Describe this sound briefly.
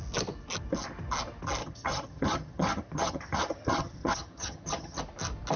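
Small hand ratchet with an extension clicking in quick, uneven strokes as it drives the rear bumper's fastening screws in the wheel arch.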